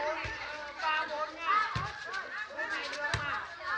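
Several women's voices chattering and calling out at once, overlapping, with a few dull thumps among them.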